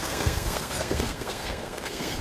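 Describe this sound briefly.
Rustling of spruce branches and undergrowth, with footsteps on the forest floor, as a person pushes out from under the trees carrying a clump of freshly pulled moss.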